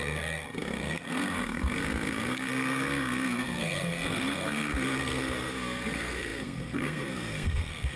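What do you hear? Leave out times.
Kawasaki KX450F motocross bike's single-cylinder four-stroke engine, heard close up from the bike, revving up and dropping back again and again under hard acceleration and throttle-off, with wind rush and knocks from the chassis over the bumps.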